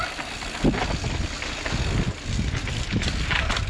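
Downhill mountain bike running fast over a rough dirt trail: a steady rumble and rattle from the bike and tyres with wind buffeting the microphone. A short high squeal at the very start and a sharp knock about half a second in.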